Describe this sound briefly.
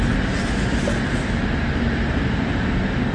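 A few light clicks and taps as a graphics card and its foam-lined box are handled, over a steady low background hum.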